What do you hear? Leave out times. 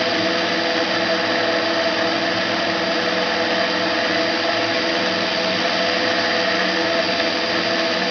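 Tetras ultralight aircraft's engine and propeller running at a steady pitch in flight, with the rush of air over an outside-mounted camera.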